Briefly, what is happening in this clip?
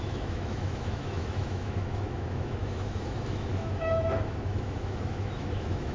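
Bundles of wooden matchsticks burning with tall flames.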